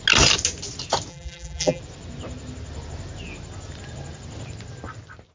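Homemade trigger slingshot being released: one sharp snap as the trigger lets go and the metal bullet-holder flaps spring open, followed by two lighter clicks.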